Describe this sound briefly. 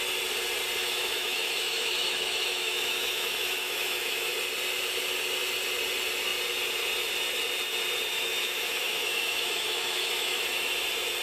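Electric hand mixer running steadily at one speed, its beaters whipping cream in a plastic basin.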